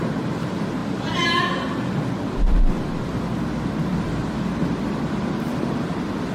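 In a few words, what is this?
parrot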